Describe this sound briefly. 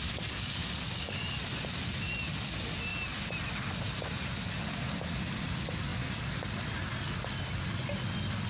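Cockles sizzling steadily in a frying pan on a portable gas stove.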